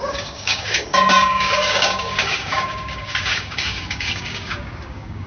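Metal hand tools clinking and clattering together, a quick run of sharp clicks and knocks with a short ringing note, loudest about one and two seconds in, dying away near the end.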